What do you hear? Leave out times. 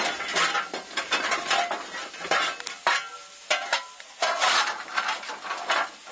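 Irregular metal scraping and clanking on a steam locomotive footplate, typical of a fireman's shovel working coal into the open firebox, over a steady hiss.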